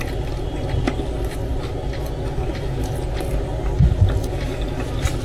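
A man chewing a mouthful of sub sandwich bread, small faint chewing clicks over a steady low background hum. A dull thump, the loudest sound, comes about four seconds in.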